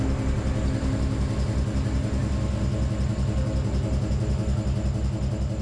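Engine-like rumble, low and pulsing evenly several times a second, that fades away near the end.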